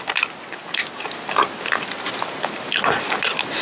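Close-miked mouth sounds of a person chewing soft, sticky rice-cake bread filled with injeolmi cream: scattered small clicks, with a few louder ones about a second in and near the end.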